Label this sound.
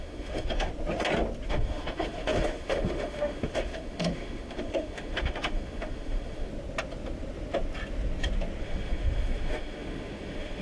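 plastic parts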